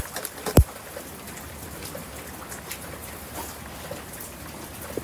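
A long-nosed utility lighter clicks twice sharply, about a quarter second and just under half a second in, being sparked to light a sugar snake mixture. After that there are only a few faint scattered ticks.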